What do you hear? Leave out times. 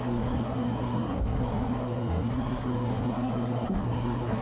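Steady low electrical hum of a room appliance, with a few faint taps and clicks scattered through it.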